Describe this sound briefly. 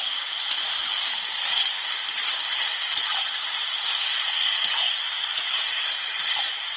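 Pork and potato curry sizzling steadily in a kadai as it is stirred with a wooden spatula, with scattered light scrapes and taps of the spatula against the pan.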